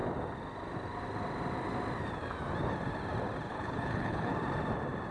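Motorcycle engine running at a steady speed while riding, with a steady whine over heavy wind noise on the microphone.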